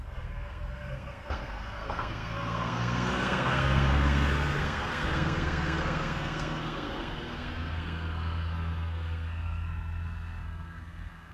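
A motor vehicle passing on the road: engine hum and tyre noise swell to a peak about three and a half seconds in, then fade slowly away.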